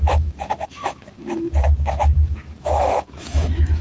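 Blue ballpoint pen writing on paper: a string of short, faint scratches as the letters of a word are drawn.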